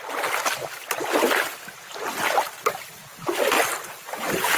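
Bare feet wading through a shallow, stony stream, each step a splash of water, about one a second, with two sharp clicks along the way.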